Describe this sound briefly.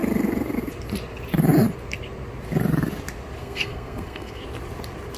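Pomeranian puppy growling in play: a series of short, low rumbling growls.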